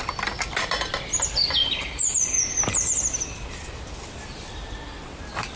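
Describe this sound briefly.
Wild birds calling and singing in several bursts of quick, high, falling chirps, over a steady outdoor background noise.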